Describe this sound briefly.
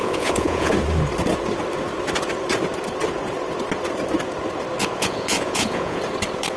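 Stick (MMA) arc welding on the steel frame of a wheelbarrow.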